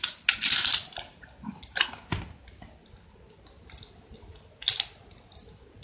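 Plastic shrink-wrap on a hardcover book crinkling and crackling as fingers pick at it to open it, in short irregular bursts, the loudest a quick run of crackles about half a second in.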